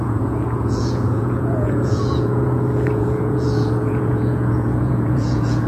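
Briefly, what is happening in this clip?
Evening outdoor ambience: a steady low hum.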